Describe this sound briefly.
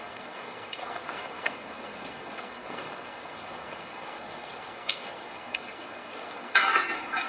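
Metal engine parts clicking and clinking by hand while a piston is fitted into a Mercury Verado outboard cylinder block, with scattered single clicks and two louder clattering spells, over a steady hiss.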